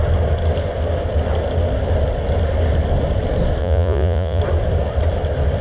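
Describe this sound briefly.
Steady wind and riding noise on the microphone of a camera mounted on a road bike's handlebars during a climb: a constant low rumble with no breaks.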